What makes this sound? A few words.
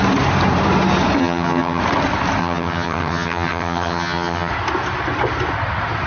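vehicle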